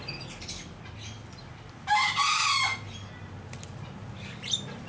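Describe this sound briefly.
Caged plaintive cuckoo fluttering its wings in a bamboo cage, with faint chirps and clicks.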